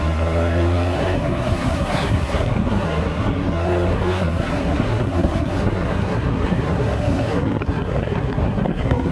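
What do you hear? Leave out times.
Wind buffeting an action camera's microphone while riding a Honda Forza 350 scooter, a steady rumble with road and engine noise beneath.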